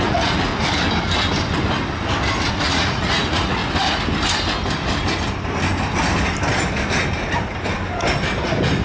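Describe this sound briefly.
Freight train's covered hopper wagons rolling past, their wheels clattering over the rail joints and points in a steady run of clacks.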